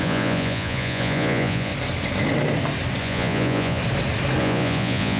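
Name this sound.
car engine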